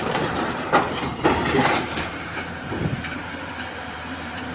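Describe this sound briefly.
JCB crawler excavator's diesel engine running steadily.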